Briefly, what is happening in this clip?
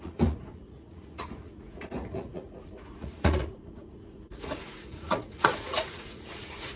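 Irregular knocks and clatter of kitchen prep work: a knife and chicken feet being handled on a cutting board beside a steel sink.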